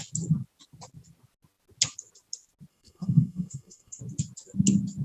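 Computer keyboard typing: faint, irregular key clicks in short runs with pauses between them.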